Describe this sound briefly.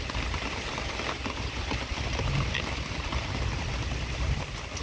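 Heavy thunderstorm rain falling steadily, a dense hiss with scattered sharp drip ticks and a fluctuating low rumble underneath.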